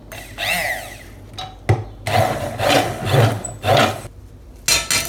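Hand-held stick blender puréeing hot asparagus soup in a saucepan, running in several separate bursts, with a sharp knock about one and a half seconds in.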